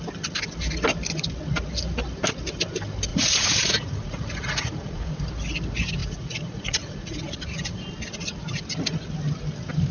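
Kitchen knife slicing green and red peppers on a wooden cutting board: light, scattered taps of the blade against the board, with a brief rustle between three and four seconds in and quicker taps near the end.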